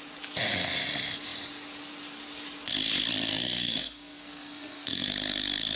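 Sleeping boxer dog snoring, with three loud snores about two seconds apart.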